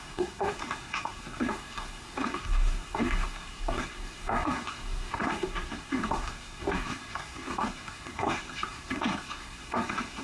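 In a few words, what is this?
footsteps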